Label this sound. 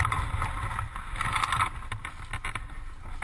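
wind noise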